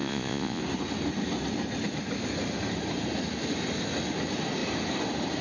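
Ballast hopper cars of a freight train rolling past: a steady, loud rumble of steel wheels on rail.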